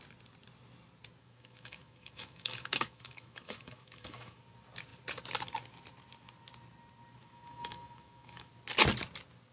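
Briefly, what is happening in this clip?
Plastic juice bottles being handled and moved on a table: irregular clusters of light clicks and scrapes.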